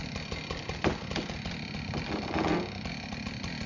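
A small engine running steadily at idle, with a couple of sharp cracks about a second in.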